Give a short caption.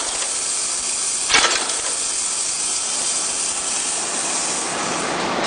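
Rivet-setting machine pressing metal rivets into a bag flap.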